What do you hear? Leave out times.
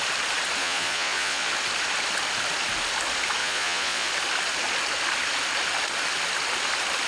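Shallow creek rushing steadily over rocks in a small riffle.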